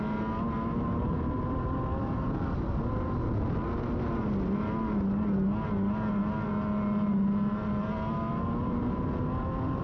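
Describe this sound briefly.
Wingless sprint car engine running hard at high revs, holding a fairly steady pitch with a few brief dips as the throttle eases.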